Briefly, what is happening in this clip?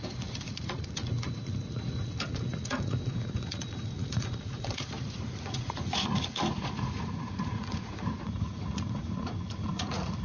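A few sharp metal clicks as the sliding air-intake plate on a galvanized can wood stove is moved.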